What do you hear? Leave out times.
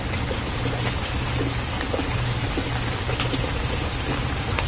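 Steady recorded rain: an even hiss with a fine patter of drops. It serves as the background bed of a subliminal affirmation track.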